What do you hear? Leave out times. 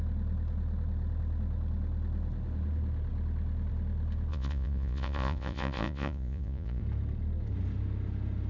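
Engine of a compact construction machine running steadily, its speed stepping up and down a few times.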